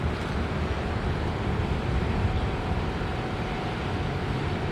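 Wind rumbling on the microphone, with a faint steady hum from a distant engine coming in about one and a half seconds in and fading again.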